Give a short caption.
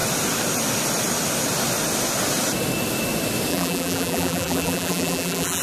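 FA-50 light combat aircraft's turbofan jet engine running on the ground: a steady rushing noise with a thin high whine at times.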